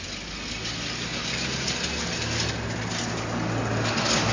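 Battery-powered Plarail toy train running on plastic track: a steady motor-and-gear hum that slowly grows louder, with a couple of light clicks.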